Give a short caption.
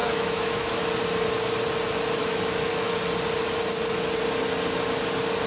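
CNC router running, with its linear tool-change magazine out: a steady mechanical drone with a constant hum.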